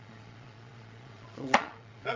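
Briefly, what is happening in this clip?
Wooden knocks as cedar boards are handled and set down on the table during a glue-up: four knocks.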